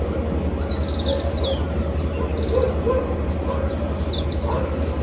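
Birds calling outdoors: short high trilled chirps repeating every second or two, mixed with shorter lower calls, over a steady low background hum.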